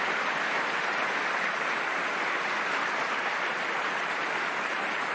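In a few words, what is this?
audience applause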